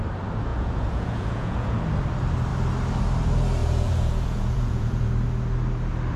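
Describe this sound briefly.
Street traffic noise with cars passing.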